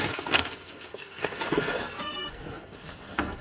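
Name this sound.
goat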